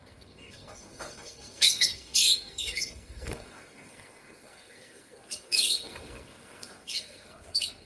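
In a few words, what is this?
lovebird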